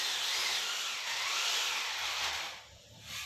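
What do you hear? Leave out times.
Electric drill with a masonry bit boring into a concrete wall, running steadily.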